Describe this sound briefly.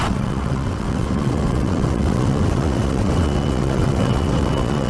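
Mercedes-Benz GenH2 fuel-cell electric truck driving by: tyre and road rumble with a faint steady high whine.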